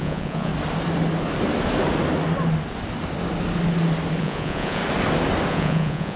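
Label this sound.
ocean waves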